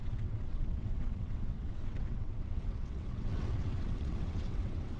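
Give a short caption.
Wind buffeting the microphone of a camera on a moving bicycle: a steady low rumbling rush.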